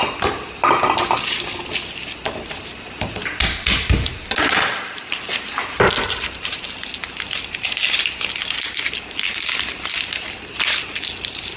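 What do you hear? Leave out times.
Dry, papery garlic skins crackling and tearing as cloves are peeled by hand, in quick irregular crackles.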